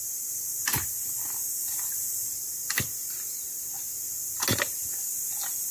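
Clamshell post-hole digger being driven into the soil: three sharp strikes about two seconds apart, then a couple of fainter ones near the end, as the blades cut into the ground to dig a planting hole.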